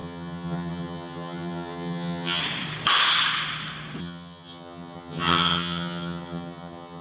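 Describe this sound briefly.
Baseball bat hitting pitched balls during batting practice in a large indoor hall.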